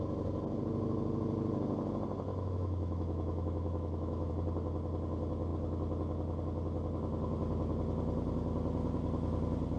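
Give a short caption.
Exhaust of a 2012 Ford Mustang GT's 5.0 L V8 through new Roush axle-back mufflers and a Ford Performance X-pipe.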